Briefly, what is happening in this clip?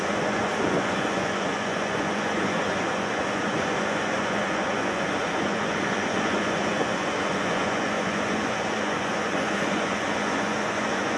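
Honda Today AF61 scooter's 49cc four-stroke single-cylinder engine running steadily as it is ridden on a test ride after repair, mixed with a steady rush of wind and road noise.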